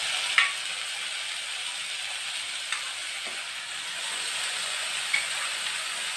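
Cooked beef pieces tipped into a hot pan of fried onion-spice masala, which starts sizzling suddenly as they land and keeps sizzling steadily. A few sharp clicks come through it, the loudest about half a second in.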